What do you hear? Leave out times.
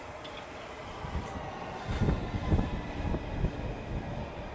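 London Underground S-stock electric train approaching and drawing into the platform.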